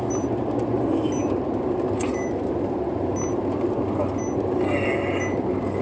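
Steady engine and road noise inside a moving car's cabin while cruising on an asphalt highway.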